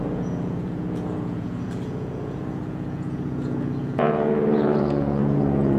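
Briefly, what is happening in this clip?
Single piston engine of an aerobatic biplane running steadily overhead.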